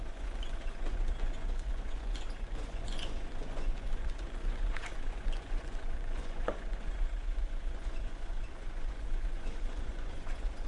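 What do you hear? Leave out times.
A car driving slowly along a bumpy dirt track: a steady low rumble of engine and tyres, with a few sharp knocks and rattles from the body as it goes over bumps.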